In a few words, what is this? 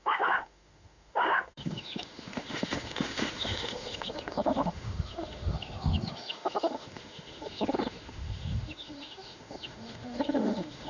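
animals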